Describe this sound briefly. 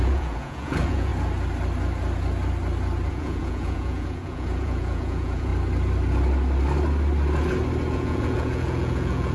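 Caterpillar 3406 inline-six turbo diesel in a Peterbilt 359 firing up and running through 8-inch chrome straight-pipe stacks. It catches abruptly and runs loud.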